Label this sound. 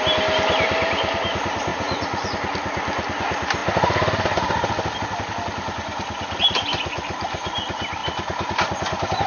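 motorcycle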